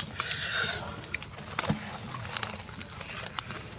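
Close-up eating sounds of roasted duck being torn and chewed by hand: wet clicks and lip smacks, with a louder noisy burst about half a second in, over a steady high insect drone.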